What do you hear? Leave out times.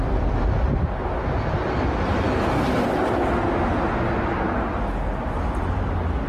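Steady road-traffic rumble, with vehicles swelling past now and then.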